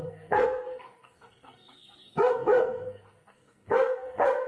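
German Shepherd barking loudly in short pairs, about six or seven deep barks with pauses of a second or so between the pairs.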